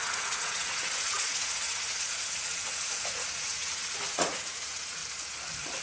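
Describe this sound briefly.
Almond and coconut-milk dosa batter sizzling as it is poured into a hot buttered non-stick pan; the sizzle starts suddenly a moment in and goes on as a steady hiss that eases slightly.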